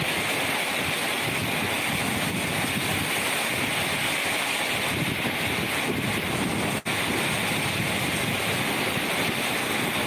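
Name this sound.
rain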